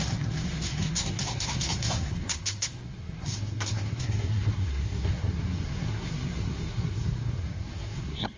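Wire whisk clicking and scraping against a metal saucepan as a thick white sauce is stirred, stopping about two and a half seconds in, over a steady low rumble.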